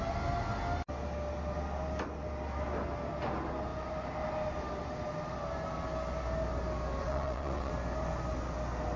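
A machine's steady whine with a slowly wavering pitch, over a low background hum. It breaks off for an instant about a second in.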